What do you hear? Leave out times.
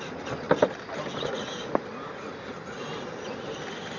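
Electric RC monster trucks racing on a dirt track: motors whining and tyres churning the dirt.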